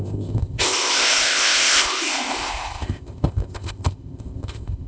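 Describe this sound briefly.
Angle grinder cutting into the rim of a rice cooker's outer body, in two passes.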